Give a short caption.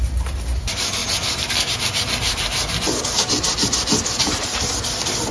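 Hand scuffing of painted sheet metal on a Honda Accord's trunk opening with an abrasive pad, in fast back-and-forth scrubbing strokes to prep the paint.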